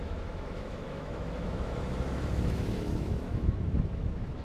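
A car driving along a street: engine and road noise with a steady low rumble.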